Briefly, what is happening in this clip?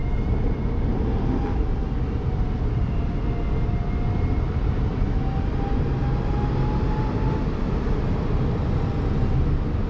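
Exway FLEX electric skateboard's motor whining while riding, its pitch slowly rising and falling as the board speeds up and slows down, over a heavy low rumble of wind and wheels on the road.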